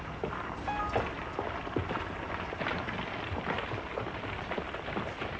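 Loose limestone rocks clattering and knocking in a quarry as they are worked and shifted: a dense, irregular run of small stone impacts.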